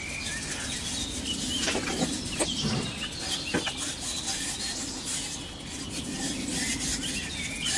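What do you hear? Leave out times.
Small birds chirping on and off in the background, with scattered scrapes, taps and knocks from hands working a concrete planter and sand in a plastic tub.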